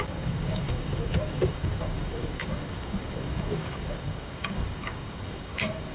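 Small clicks and light taps of a metal carburetor being handled and fitted onto a miniature inline-four engine, scattered and faint, with a couple of sharper clicks near the end.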